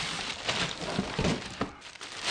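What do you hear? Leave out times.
Packaging being handled: the scooter's cardboard box and its plastic bag rustling and crinkling in irregular strokes.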